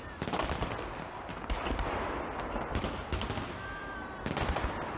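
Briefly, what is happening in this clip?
Fireworks display: a dense, unbroken barrage of bangs and crackling bursts, one going off after another with no pause.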